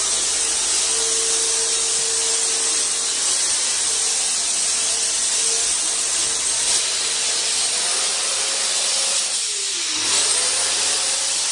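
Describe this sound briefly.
Corded electric handheld ULV cold fogger running: a steady motor whine under the hiss of the disinfectant mist.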